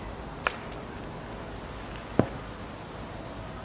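Golf iron striking the ball on a short pitch shot: a single crisp click about half a second in. About two seconds later comes a second, sharper knock, over a steady low background noise.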